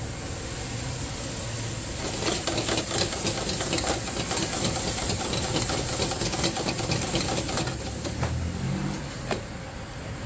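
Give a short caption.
Clams being stir-fried in a wok over a fierce fire: a steady low roar from the stove and a hissing sizzle.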